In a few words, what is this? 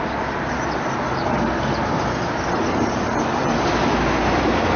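traffic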